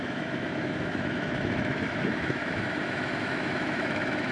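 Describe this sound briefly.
Two-wheel walking tractor's single-cylinder diesel engine running steadily as it pulls a loaded trailer through deep mud. Its tone changes abruptly a few times as the takes switch.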